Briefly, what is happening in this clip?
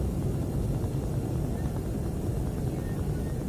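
A steady low rumbling noise that does not pause or change.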